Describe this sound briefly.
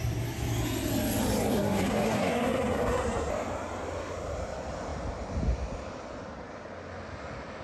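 Aircraft flying low overhead.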